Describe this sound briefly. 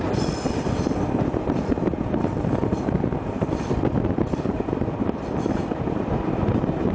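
Passenger train running on its track, heard from inside the carriage: a steady loud rumble of wheels on rail.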